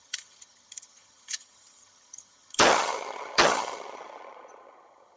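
A few light clicks of the gun being handled, then two shots from a snub-nosed revolver under a second apart, each ringing out with a long echo.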